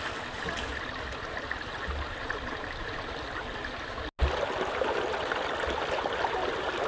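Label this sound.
stream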